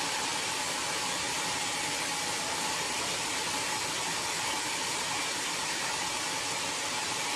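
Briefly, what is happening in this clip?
Sawmill band saw running steadily as it cuts through a large mahogany log on the carriage: an even whirring hiss with a faint steady whine.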